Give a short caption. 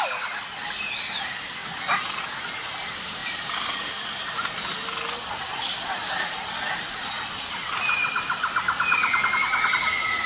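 Forest ambience.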